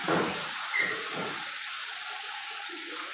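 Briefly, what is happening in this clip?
Wet fenugreek (methi) leaves, lifted straight from their washing water, going into a hot kadhai.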